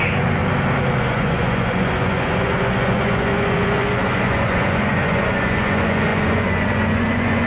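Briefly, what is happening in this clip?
A Caterpillar 785C haul truck's diesel engine running steadily as the truck drives past, over the drone of other heavy mining machinery.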